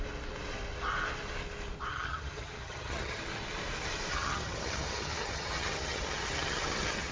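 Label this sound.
burning matches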